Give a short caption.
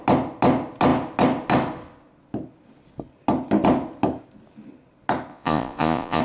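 Hammer blows on the wooden bed base, driving in a fixing for a bed rail's mounting bracket.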